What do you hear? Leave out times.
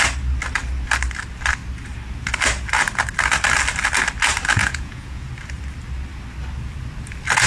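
A 3x3 speedcube being turned fast by hand: runs of rapid plastic clicking and clacking as the layers snap round, broken by short pauses between sequences.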